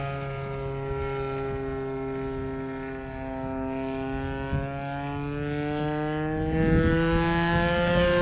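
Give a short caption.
Radio-controlled model airplane's engine droning in flight.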